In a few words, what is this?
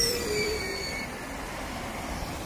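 car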